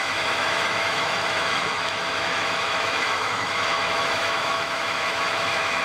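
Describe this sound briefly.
Metal lathe running while a 32 mm spade drill bores into 1045 steel without a pilot hole: a steady, even cutting noise with a constant drive tone underneath. The drill is cutting well even without through-tool coolant.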